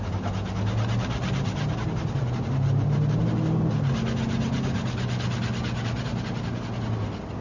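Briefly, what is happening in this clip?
Brown oil pastel scraping and rubbing across paper as a drawn dog is coloured in, with a steady low hum underneath.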